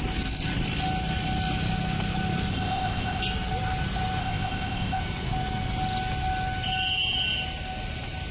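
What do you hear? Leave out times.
Street traffic noise, mostly small motorbike engines running and passing.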